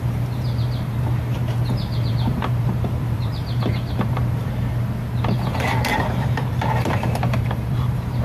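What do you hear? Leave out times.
Plastic centre-console trim of a BMW E46 being handled and clipped back in.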